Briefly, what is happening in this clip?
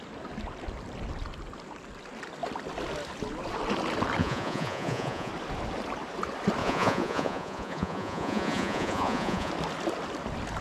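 Sea kayak being paddled.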